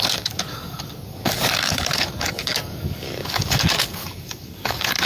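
Woven plastic sack crinkling and rustling against a wire-mesh snake trap as it is handled, in short crackly bursts: one at the start, a longer one about two seconds in, and another near the end.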